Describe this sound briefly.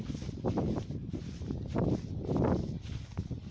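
Wind buffeting a phone microphone.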